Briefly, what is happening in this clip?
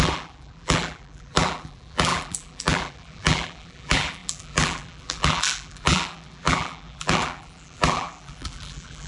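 Heavy strikes of a Dark Timber Devil's Horn camp knife into a big log, splitting it.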